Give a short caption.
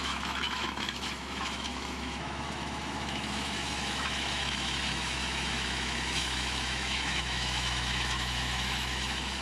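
Kubota tractor engine running hard to drive a PTO mulcher as it grinds into a brush pile, with the steady rush and crackle of the rotor shredding wood.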